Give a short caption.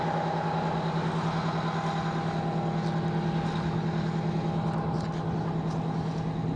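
Fire engine's engine running steadily at constant speed: a low hum with a steady whine above it.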